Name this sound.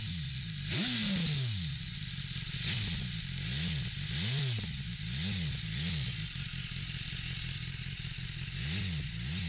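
motorcycle engine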